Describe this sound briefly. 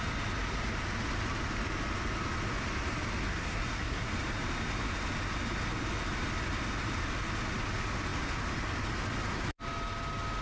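Steady cabin noise of a UH-1Y Venom helicopter in flight with the cabin door open: the twin turboshaft engines and drivetrain make a constant whine over heavy rotor and wind rush.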